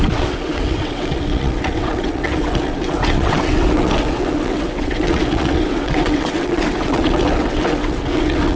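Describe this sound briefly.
Wind buffeting the microphone over a steady low hum.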